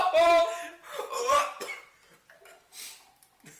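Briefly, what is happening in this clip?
Young men laughing hard in two loud fits, with coughing, after smelling a disgusting blended smoothie; quieter laughter follows.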